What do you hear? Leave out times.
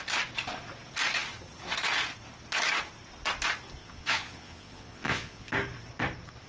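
A steel hoe dragged and pushed through wet concrete, spreading it over a slab.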